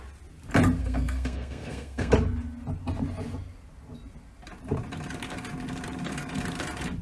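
Singer 111W152 walking-foot, triple-feed industrial sewing machine stitching leather in short start-stop runs. It starts about a second in, stops and starts again, then runs steadily for a couple of seconds in the second half and stops near the end.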